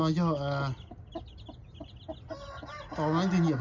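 Black hen clucking in two drawn-out calls, one over the first second and one over the last second.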